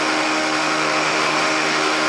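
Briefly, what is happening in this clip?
Helicopter engine and rotor drone heard from inside the cabin in flight.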